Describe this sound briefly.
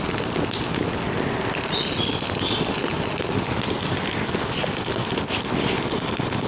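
Wood campfire crackling.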